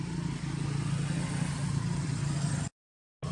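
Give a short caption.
A motor engine running steadily with a low, even hum.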